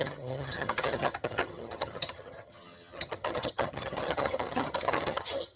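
Two Beyblade X tops, Scorpio Spear 9-60 Gear Point and Wizard Rod 9-60 Ball, spinning in a plastic stadium just after launch: a rapid, uneven run of sharp clicks and clacks as they collide with each other and ride along the stadium's toothed rail.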